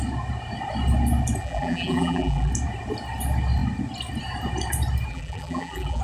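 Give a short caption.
Wet hands kneading Pioneer Non-Sag epoxy putty over a basin of water: soft squishing and dripping with scattered small clicks. Under it runs a low, uneven rumble and a faint steady hum.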